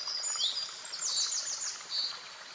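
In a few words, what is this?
birds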